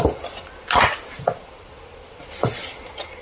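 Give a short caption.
Paper pages of a softcover workbook being turned one after another: several brief, faint swishes and flaps of paper, a few with a light click as a page lands.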